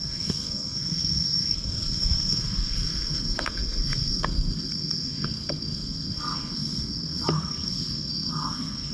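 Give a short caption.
Insects trilling steadily at a high pitch, with soft rubbing and rustling from a hand stroking a cat's fur close to the microphone, and a few faint clicks.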